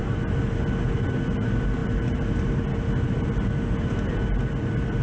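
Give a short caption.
Cabin noise of a Boeing 737-700 on final approach: its CFM56-7B jet engines and the airflow give a steady, loud rumble with a droning hum running through it.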